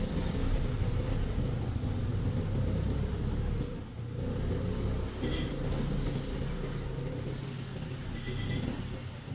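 Steady low engine rumble of a motor vehicle, with a short dip about four seconds in and two brief high beeps about five and a half and eight and a half seconds in.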